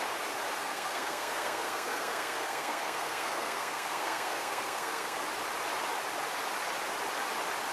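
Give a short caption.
Waterfall: a steady, unbroken rush of falling water, with little deep rumble.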